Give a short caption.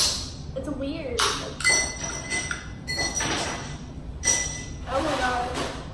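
Fingernails picking and flicking at the pull tab of an aluminium KAS lemon soda can: a series of sharp metallic clicks, some with a brief ringing ping, while the tab stays shut.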